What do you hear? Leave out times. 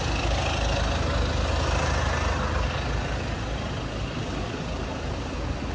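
A motor vehicle passing on a city street.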